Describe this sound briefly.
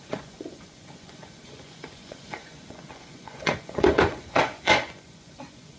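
Plastic high-chair tray clattering.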